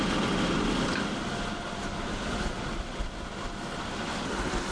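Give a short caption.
Yacht under way.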